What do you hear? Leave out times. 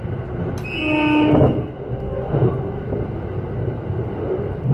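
681 series limited express train running, heard from inside its lead car.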